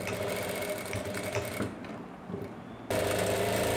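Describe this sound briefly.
Industrial lockstitch sewing machine stitching a cotton waistband seam in runs. It starts with a lighter stretch.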